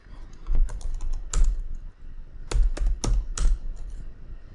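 Typing on a computer keyboard: irregular keystrokes with dull thuds, entering numbers.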